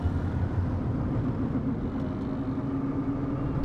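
Auto-rickshaw engine running steadily under way, heard from inside the cabin, with road noise.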